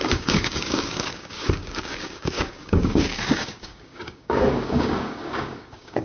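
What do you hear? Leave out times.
Hands handling trading cards in clear plastic magnetic holders and the box they come in.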